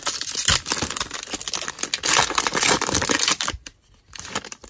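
Foil wrapper of a 2021 Panini Select football card pack being torn open and pulled apart, a dense crinkling and tearing rustle that stops about three and a half seconds in.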